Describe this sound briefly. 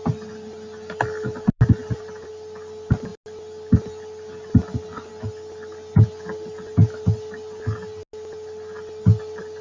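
Steady electrical hum holding one pitch, with irregular short clicks and knocks from a computer mouse and keyboard being worked, about a dozen of them and none evenly spaced.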